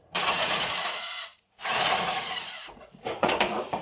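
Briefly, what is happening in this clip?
A handheld power tool running in short bursts on bolts, together with hand-tool clicks and metal knocks, as a car's front fender is unbolted and taken off. The snippets start and stop abruptly.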